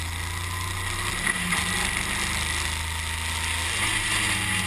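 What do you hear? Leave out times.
Motorcycle engine running under way, heard from an onboard camera with wind and road noise over it. The low engine note steps up and down as the bike changes speed.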